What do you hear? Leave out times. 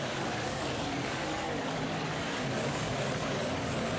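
A field of late model sedan race cars with V8 engines running hard at racing speed. Several engines sound at once in a loud, steady mass, their pitches shifting slightly as the cars pass.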